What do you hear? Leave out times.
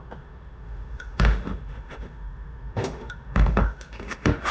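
Kitchen clatter: utensils, pots and dishes knocking and clinking at irregular intervals, a few strikes leaving a short ring.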